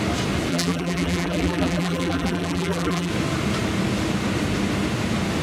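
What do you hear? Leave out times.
Steady cabin noise inside a Boeing 777-300ER airliner during pushback: the hum of its air-conditioning and systems, with occasional faint clicks.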